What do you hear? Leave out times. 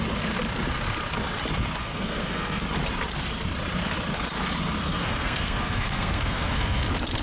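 Vehicle driving over a rough, broken mountain road: a steady low rumble with scattered knocks and rattles from the jolting.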